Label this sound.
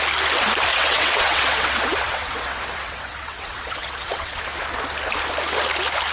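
stream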